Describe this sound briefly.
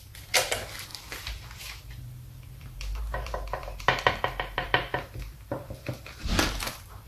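Hands working rhinestone chain trim onto a thin foil-covered container: scattered light clicks, crinkles and rustles.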